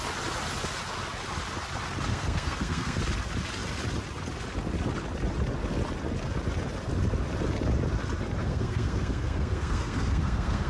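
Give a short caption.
4x4 off-road vehicle driving on a rough track: a continuous low rumble of engine and tyres under a rushing noise, with wind buffeting the microphone.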